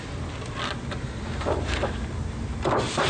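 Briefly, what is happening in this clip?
Pages of a hardcover picture book being turned and handled: a few faint paper rustles and light taps.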